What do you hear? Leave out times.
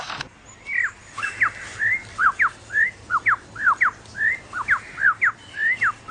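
Superb lyrebird mimicking: a run of fast rasping strokes.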